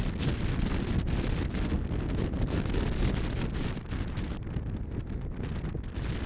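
Wind buffeting the microphone of a camera on a moving motorcycle, with the motorcycle's engine and road noise beneath; it eases slightly about four and a half seconds in.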